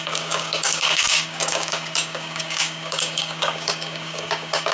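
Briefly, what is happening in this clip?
Handling sounds at a woodworking bench.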